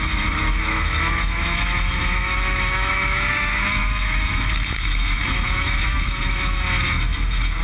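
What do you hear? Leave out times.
Dirt-track race car engine running hard, heard from inside the stripped cockpit. Its revs rise and fall over and over as the driver gets on and off the throttle, under constant wind and road noise.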